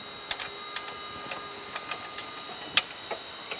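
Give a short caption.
Scattered small metallic clicks and taps of a flanged bolt being handled and fitted into a shock-absorber mount bracket.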